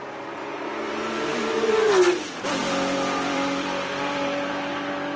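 Porsche 917K race car's air-cooled flat-twelve engine, growing louder as the car approaches and dropping in pitch as it passes, about one and a half seconds in. After a sudden break, a steady engine note runs on.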